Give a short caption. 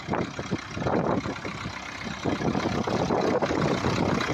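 Massey Ferguson 35 tractor engine running steadily under load while the tractor pulls a mounted plough through heavy, wet soil.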